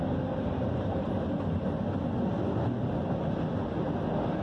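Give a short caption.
Train running noise heard from on board, a steady rumble with a few clicks from the wheels.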